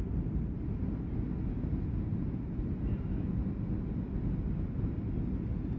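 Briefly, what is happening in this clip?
Steady, loud low rumble of a vehicle in motion, even and unbroken with no distinct events.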